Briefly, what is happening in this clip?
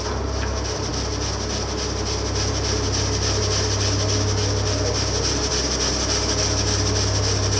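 Hydraulic rotary broom on a Huddig 1260c backhoe loader sweeping asphalt.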